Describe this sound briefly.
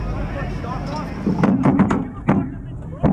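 Several people talking at once over a steady low vehicle rumble, none of it close enough to make out.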